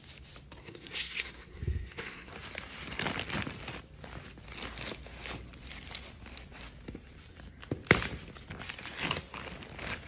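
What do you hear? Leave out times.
Parcel packaging being torn open and crinkled by hand: irregular rustling and tearing.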